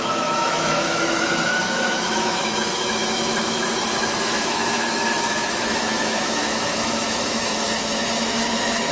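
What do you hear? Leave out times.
The motorized drive of a homemade scissor motorcycle lift running under load as it raises a dirt bike.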